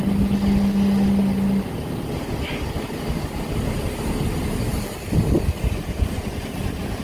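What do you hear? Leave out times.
Wind buffeting the microphone over the running diesel engine of a road-rail excavator on the track.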